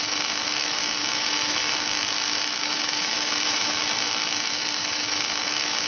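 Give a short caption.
MIG welding arc of an automatic pipe-welding tractor laying a weld on a steel pipe.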